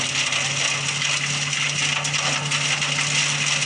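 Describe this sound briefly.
Rico RI6060 wood chipper's 6.5 hp engine running at a steady speed.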